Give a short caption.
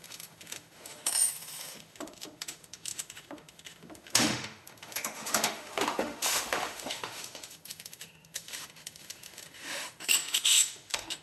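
Irregular metallic clinks and rattles from handling a new stainless-steel kitchen faucet and its braided steel supply hoses, as the screw cap and rubber washer are worked off its threaded shank.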